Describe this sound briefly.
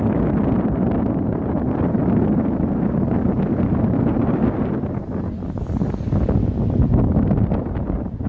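Wind buffeting a phone microphone over the wash of surf breaking in the shallows, loud and gusty.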